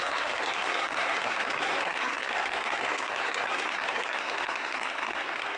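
Audience applauding in a large hall: dense clapping that starts suddenly and begins to die down near the end.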